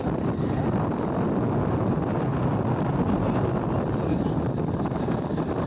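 Loud, steady wind noise buffeting the microphone, with the rumble of a moving vehicle beneath it.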